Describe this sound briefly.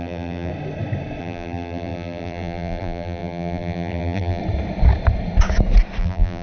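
Underwater sound through a camera housing: a steady hum with a few faint held tones.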